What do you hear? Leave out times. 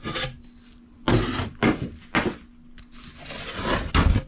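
Thin quilted maple drop tops being handled: a string of rustles, scrapes and knocks as the wooden sheets slide and tap against each other.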